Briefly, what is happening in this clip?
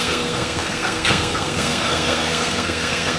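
DeLaval milking machine running in a milking parlour: a steady mechanical hum and hiss with a faint regular ticking, typical of the vacuum system and pulsators.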